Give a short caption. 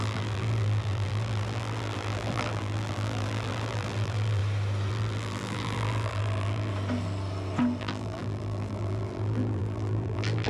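2005 Terex HR16 mini excavator's engine running steadily while the boom and bucket work dirt, its pitch stepping down and back up several times as the hydraulics take and release load.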